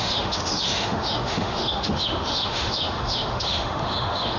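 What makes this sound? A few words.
birds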